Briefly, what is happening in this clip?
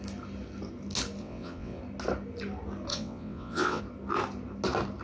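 Close-miked chewing of food by mouth, with a string of about six sharp crunches.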